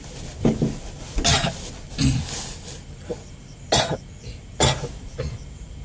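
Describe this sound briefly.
Shifting and rustling as a person climbs onto a truck cab's plastic-wrapped sleeper bunk and settles down. A handful of sharp knocks or coughs are spread through.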